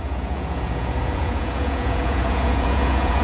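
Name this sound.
locomotive engine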